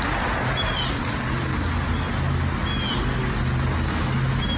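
A low, steady motor hum that slowly grows louder, with a bird giving three short, high chirps about two seconds apart.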